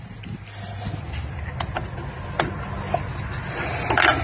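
Light metal clicks and scraping as a screwdriver works a brake-shoe hold-down clip into place on a Nissan Sentra's rear drum brake backing plate, the loudest click about four seconds in, over a low steady hum.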